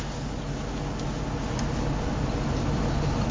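The 2007 Mustang GT's V8 running at low revs, heard from inside the cabin, slowly getting louder as the car pulls away in reverse under light throttle. A single click comes about a third of half a second in.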